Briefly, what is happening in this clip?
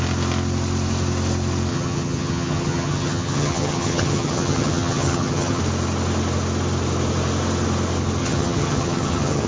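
Light aircraft's piston engine and propeller droning steadily in flight, heard inside the cabin.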